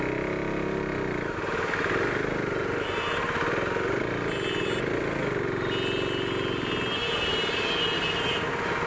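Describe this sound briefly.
Motorcycle engine running in a city traffic jam.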